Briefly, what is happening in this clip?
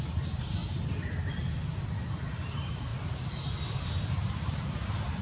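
Steady outdoor background noise with a strong low rumble, like distant traffic or wind, and a few short high chirps scattered through it.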